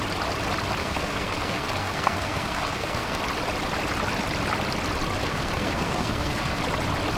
Cleveland Way, Whitby, UK - water flowing from a culvert ...
water flowing from a culvert ... SASS ... background noise ...
England, UK, 12 July 2019, 10:25